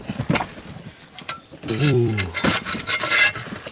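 Wooden oven door being pulled out of the mouth of an adobe (earth) oven, scraping and knocking against the earthen rim, with scattered scrapes and a dense burst of scraping in the second half.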